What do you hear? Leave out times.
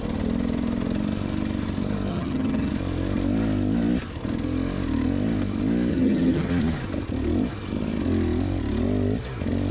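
KTM 300 XC two-stroke single-cylinder dirt bike engine being ridden over rough trail, its revs rising and falling constantly as the throttle is worked.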